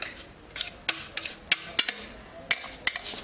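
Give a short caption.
Metal spatula scraping and clinking against a steel pan as thick peanut-and-jaggery chikki mixture is pushed out onto a steel tray.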